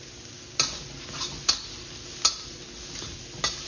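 Chicken and vegetables sizzling in a steel wok over a gas flame. A spatula knocks and scrapes against the wok about five times as the food is stir-fried.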